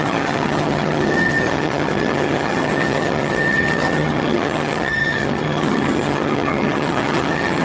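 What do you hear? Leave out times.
A long freight train of mostly empty intermodal flat wagons rolling past with a steady rumble of wheels on rail.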